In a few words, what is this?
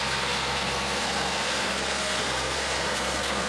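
hay baler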